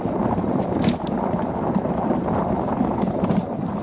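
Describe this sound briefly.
Ice yacht's steel runners running over smooth lake ice: a steady rumbling hiss.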